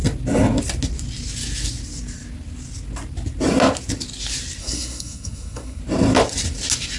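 Paper rustling and creasing as a sheet of origami paper is folded and pressed flat by hand, with brief louder swishes about half a second in, in the middle and near the end, followed by one sharp tick.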